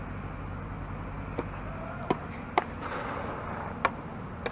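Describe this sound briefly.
A softball snapping into leather fielding gloves.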